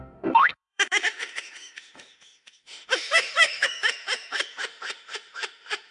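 High-pitched laughter in a quick run of pulses, starting about half a second in after a short rising whoop, thinning briefly and then running on densely.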